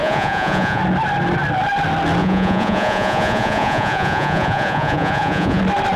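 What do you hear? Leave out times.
Car drifting: its tyres squeal steadily and loudly while the engine is held at high revs, its pitch climbing several times as the driver works the throttle.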